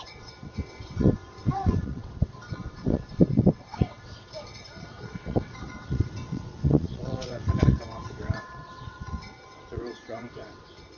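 Wind chimes ringing, several clear tones held and overlapping, under repeated low thumps and knocks.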